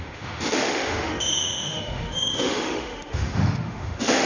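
Squash rally: several ball strikes off rackets and walls, each with a reverberant ring from the court. Between the strikes come high shoe squeaks and footfalls on the wooden court floor.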